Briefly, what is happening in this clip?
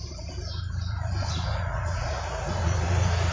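Birds chirping repeatedly, with quiet rustling as enamelled copper coils are handled and pressed into a stator's slots.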